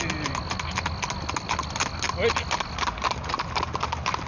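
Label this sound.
horse hooves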